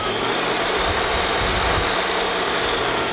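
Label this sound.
truck engine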